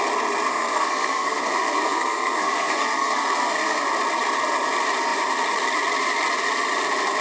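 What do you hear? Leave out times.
An HG-P408 scale RC Humvee running, heard from a camera mounted inside its cab. It makes a steady mechanical whir with no deep bass.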